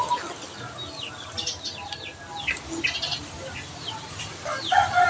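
Birds chirping in many short, quick falling notes, with clucking from a chicken about four and a half seconds in.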